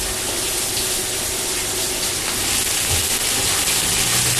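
Sliced porcini mushrooms sizzling in hot olive oil in a frying pan, stirred with a wooden spatula. The sizzle grows louder over the last couple of seconds.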